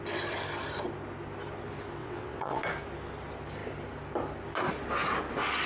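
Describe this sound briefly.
Small hand plane shaving along a wooden rail.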